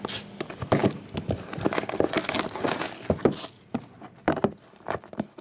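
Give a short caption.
Cardboard trading-card boxes handled on a table: a busy run of knocks, taps and scrapes, with a blade cutting through the tape seals.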